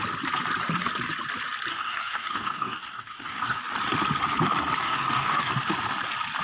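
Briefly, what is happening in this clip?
Water splashing and trickling as a catch of kissing gourami (tembakang) thrashes inside a net fish trap.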